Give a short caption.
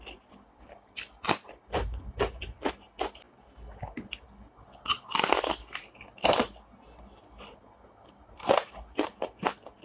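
A person eating close to the microphone: chewing, broken by sharp, irregular crunches and bites, several of them loud.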